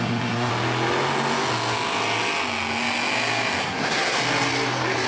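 Monster truck engines running loud and revving, their pitch holding and then shifting up and down. A rushing wash of noise swells over them about three and a half seconds in.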